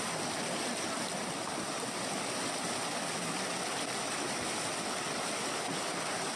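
Whitewater rapids rushing over rocks: a steady, loud, unbroken rush of fast river water.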